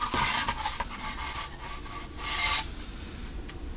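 Atari 1050 disk drive circuit board and its metal shield being handled on a workbench: a sharp click about a third of a second in, then short bouts of rubbing and scraping as the board is shifted and lifted.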